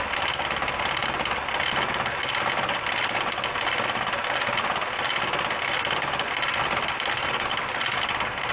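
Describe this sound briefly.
Milling machine with an involute gear cutter on a horizontal arbor, cutting a tooth into a 4340 chromoly steel blank on the roughing pass at 22 mm per minute feed.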